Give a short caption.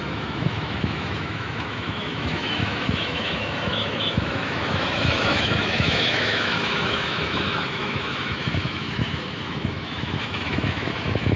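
Road traffic passing close by on a flyover: motor scooters, motorcycles and cars.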